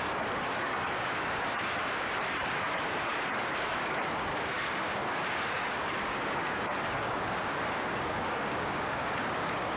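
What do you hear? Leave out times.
Steady, loud rush of airflow over the microphone of a camera mounted on a radio-controlled jet in flight, an even hiss that does not change.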